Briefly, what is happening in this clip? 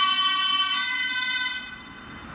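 Two-tone sirens of Dutch emergency vehicles (fire brigade and ambulance) answering an urgent call, alternating between two notes, heard from several vehicles in turn.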